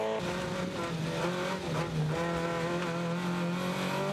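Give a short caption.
Rally car engines run hard at high revs, the engine note dropping and climbing back several times as the drivers lift off and accelerate again through the bends, with tyre noise on the snowy surface.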